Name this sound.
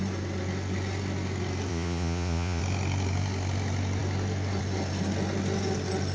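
tractor engine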